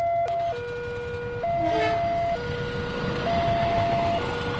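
Railway level-crossing warning alarm sounding its two-tone signal, alternating high and low about once a second. From about two seconds in, the noise of a passing passenger train swells up beneath it.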